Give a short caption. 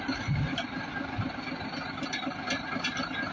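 Heavy eight-wheel lorry's diesel engine running steadily as the loaded truck crawls through mud.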